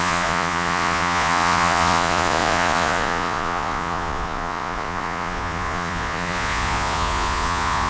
Govalle, Austin, TX, USA - Wedge to Road
Recorded onto a Marantz PMD661 with a pair of DPA 4060s under the blue moon.